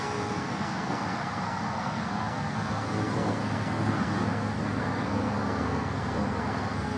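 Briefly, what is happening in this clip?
Steady vehicle and road-traffic noise.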